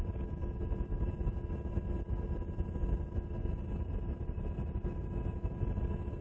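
Black Hawk helicopter heard on board: a steady, heavy drone of engines and rotor with several constant whining tones over it.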